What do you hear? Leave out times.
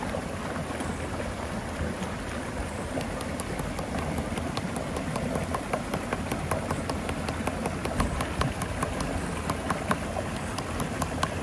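Steady rush of a flowing river.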